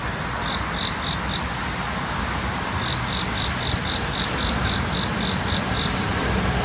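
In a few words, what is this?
insect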